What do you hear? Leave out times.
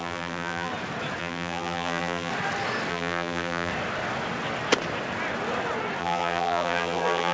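Ballpark crowd ambience from a thin, rain-soaked crowd.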